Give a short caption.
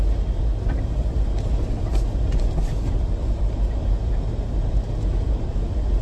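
Steady low rumble of a vehicle driving on a rough dirt and snow road, heard from inside the cabin: engine and tyre noise, with faint scattered ticks.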